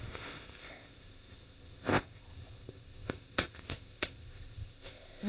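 Steady high insect chirring, with a few sharp clicks, the loudest about one and a half seconds in, and a brief voice near the end.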